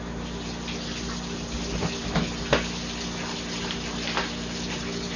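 Kitchen tap running into a sink in a steady rush of water. A few light knocks come around two and a half seconds in and again a little later.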